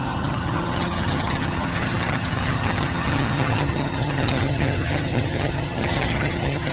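Motorcycle engine running steadily at cruising speed, with wind and road noise rushing past.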